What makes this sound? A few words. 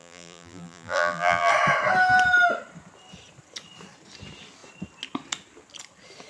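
rooster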